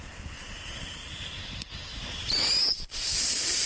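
A lit firework fuse hissing, then about two and a half seconds in a small firework rocket motor ignites with a loud rushing hiss and a high whistle.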